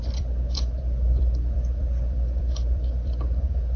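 A few small, sharp plastic clicks as a microSD card is pushed into its slot on a circuit board, the sharpest about a second in, over a steady low hum.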